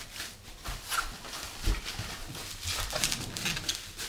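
Plastic bubble wrap crinkling and rustling in the hands, with irregular small crackles and clicks, as a drink can is unwrapped from it.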